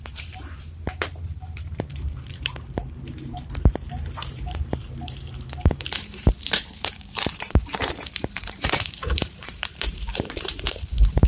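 Chicken pieces sizzling on a wire mesh over an open wood fire, with the fire crackling in many sharp pops. This starts about five and a half seconds in; before that there are only a few light taps and clicks.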